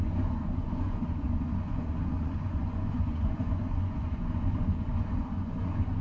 water frowing out pf the dam. mics at pipe's mouth